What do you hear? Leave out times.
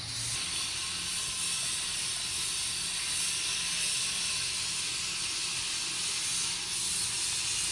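Steady hissing background noise over a low hum.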